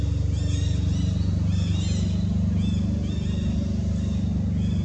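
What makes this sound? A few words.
engine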